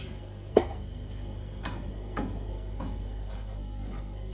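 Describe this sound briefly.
Small spatula spreading relish over naan bread.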